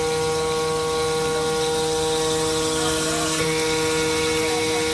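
CNC glass working center's spindle grinding a glass sheet under water coolant spray: a steady motor whine over the hiss of spraying water.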